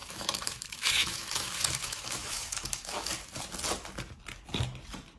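Clear plastic wrapper of a football trading card pack crinkling in irregular crackles as it is torn open and peeled off by hand, dying down near the end.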